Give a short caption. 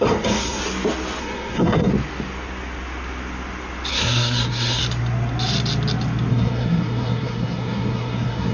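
Hanabishi 7-litre air fryer.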